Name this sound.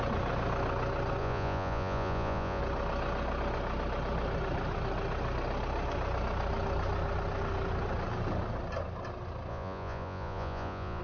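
tractor engine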